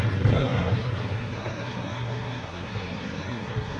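A steady low rumble, a little louder in the first second.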